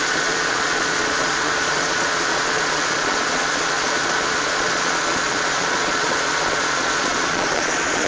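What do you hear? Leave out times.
Outboard motor running steadily at cruising speed, driving a small open boat, with the rush of water from the wake.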